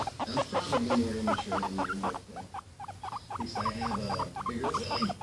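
Guinea pig squeaking close to the microphone: a fast run of short squeaky notes, several a second, with a brief lull about two and a half seconds in.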